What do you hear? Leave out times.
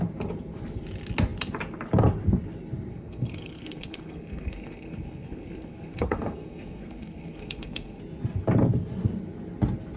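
A few knocks while carrots are trimmed with a kitchen knife.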